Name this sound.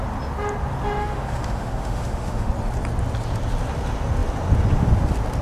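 traffic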